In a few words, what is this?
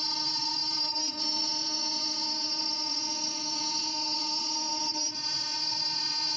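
CNC spindle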